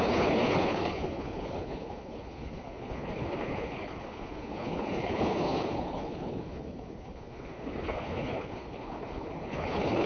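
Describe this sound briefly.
Surf on a sandy beach.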